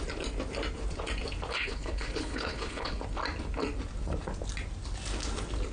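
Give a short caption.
Close-miked biting and chewing of a cream-filled blueberry-jam waffle.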